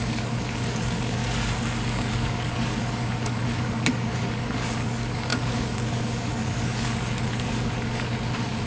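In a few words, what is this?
frying pan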